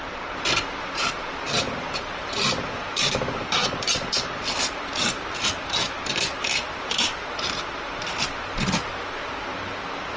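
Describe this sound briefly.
Steel parts of a laser-cut lathe steady rest being handled and fitted together by hand: small blocks, bolts and plates clinking, knocking and sliding against each other.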